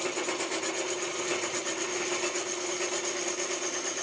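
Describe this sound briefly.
Turning tool cutting into a spinning leylandii (conifer) blank on a wood lathe: a fast, even scraping chatter over the lathe's steady running hum. The cut stops briefly several times.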